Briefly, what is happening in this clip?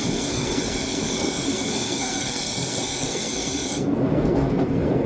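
Class 101 diesel multiple unit under way, heard from the driving cab: steady diesel engine and wheel-on-rail running noise.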